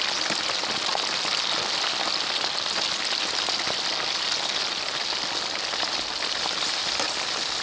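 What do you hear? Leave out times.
Chicken pieces deep-frying in a wok of hot oil.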